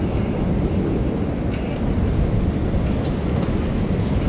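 Steady low rumbling outdoor noise with a few faint clicks over it.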